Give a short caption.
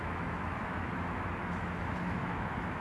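Steady low rumble of distant road traffic.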